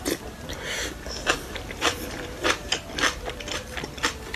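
Close-miked mouth sounds of a person eating a spoonful of soft rice and beef in beef-bone soup: a rapid, irregular series of short wet smacks and chewing clicks.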